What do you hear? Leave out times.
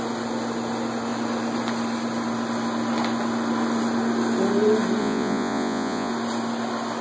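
Steady electrical hum over a faint hiss.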